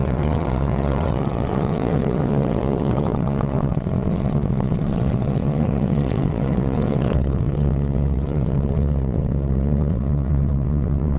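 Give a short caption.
Mini bike engine running steadily under way.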